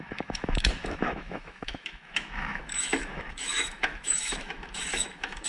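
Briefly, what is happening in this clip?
Hand socket ratchet clicking as 12 mm bolts are run in on the mower's blade hub, first a few scattered clinks of metal.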